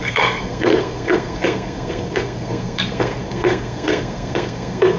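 Close-miked eating of steamed mussels: a run of about a dozen sharp, wet clicks and smacks, roughly two a second, from chewing and from mussel shells being handled and pried apart.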